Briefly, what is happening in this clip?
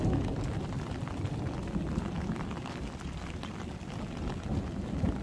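Heavy rain pouring down.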